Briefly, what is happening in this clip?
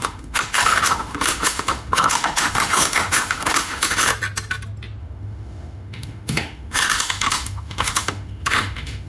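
Scissors cutting through a thin aluminium drink can, with the sheet metal crackling and crinkling in quick runs of sharp clicks, and a few knocks as the cans are handled.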